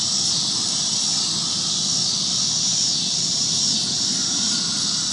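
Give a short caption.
Crickets and other insects chirring in a dense, steady evening chorus.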